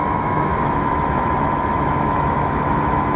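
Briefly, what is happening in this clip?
Onboard sound of a radio-controlled P-51D Mustang model in flight: a steady motor-and-propeller whine over a rush of air, its pitch holding nearly constant with small shifts a few times.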